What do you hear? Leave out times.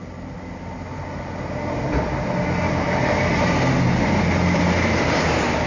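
LNER Azuma (Hitachi Class 800) passing slowly on diesel power, its underfloor engines droning steadily over the run of its wheels on the rails.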